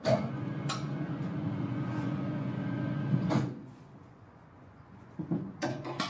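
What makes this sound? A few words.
tire changer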